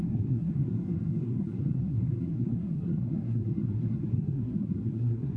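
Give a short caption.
Steady low roar inside the cabin of a Boeing 777-200 airliner in flight: jet engine and airflow noise heard through the fuselage, even and unchanging throughout.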